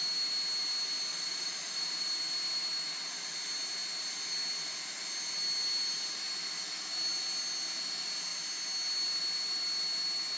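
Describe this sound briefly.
HAL Chetak helicopter's Turbomeca Artouste turboshaft running on the ground with the rotor turning.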